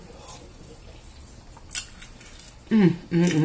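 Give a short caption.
A person eating: quiet chewing with a few sharp mouth clicks.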